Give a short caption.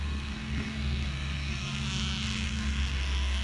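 Cordless electric hair clipper buzzing steadily as it is worked through a short fade at the back of the neck.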